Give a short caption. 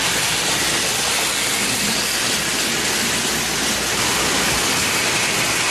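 Toy electric trains running on metal track: a steady, hiss-like noise of wheels and motors.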